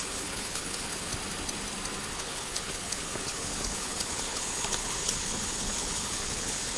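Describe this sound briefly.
Stuart model steam plant running on live steam: a steady hiss with a mechanical rattle.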